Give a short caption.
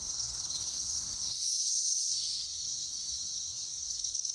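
Brood X periodical cicadas calling.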